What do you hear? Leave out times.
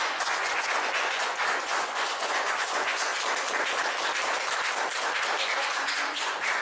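Audience applauding.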